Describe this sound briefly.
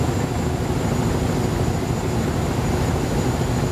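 Steady drone of a loaded river LPG tanker's diesel engine running under way, with an even hiss of water and wind.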